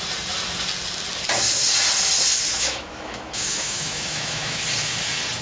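Oxy-fuel cutting torch hissing steadily as it cuts through steel plate, with a short drop about two and a half seconds in.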